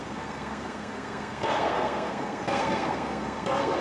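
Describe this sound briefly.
A steady mechanical rumble.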